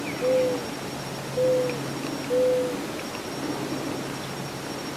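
Three short, low hooting notes about a second apart, each slightly arched in pitch, over a faint steady hum.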